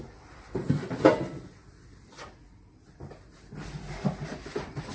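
Cookware and cardboard packaging being handled: two sharp knocks about a second in, then soft bumps and rustling of cardboard as the next boxed pot is taken out of a carton.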